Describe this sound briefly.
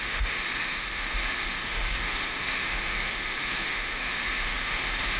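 Steady rush of fast river water around a surfboard riding a standing wave, heard through a GoPro, with occasional low wind thumps on the microphone.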